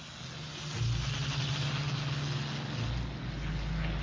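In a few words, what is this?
aircraft engine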